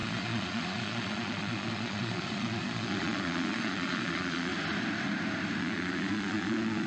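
A full gate of MX2 motocross bikes at full throttle together, revving at the start and launching off the line as one dense, loud engine noise that swells a little about two and a half seconds in.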